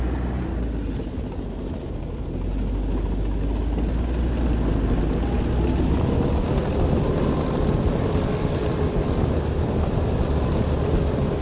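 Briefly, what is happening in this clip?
NSU Kettenkrad half-track motorcycle driving off-road, its Opel four-cylinder petrol engine and drivetrain running under load.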